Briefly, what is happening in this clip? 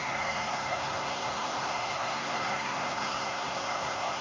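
Handheld Revlon hair dryer blowing steadily, a constant rush of air with a thin high whine.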